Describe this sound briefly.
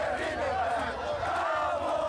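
Large crowd of protesters shouting, many voices overlapping.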